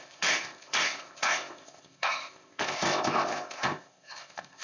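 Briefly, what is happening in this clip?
Hammer blows on a cement mixer's electric motor housing to break it open.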